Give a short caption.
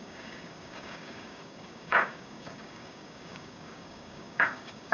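A kitchen knife cutting food and knocking on a wooden cutting board: scattered single cuts.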